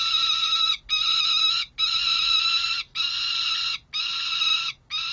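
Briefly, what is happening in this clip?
Juvenile peregrine falcon calling.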